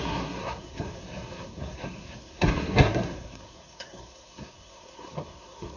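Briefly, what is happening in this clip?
Empty IBC tote's steel cage and plastic tank knocking and scraping against a pickup truck's tailgate and bed as it is tipped up and pushed in, with several loud knocks.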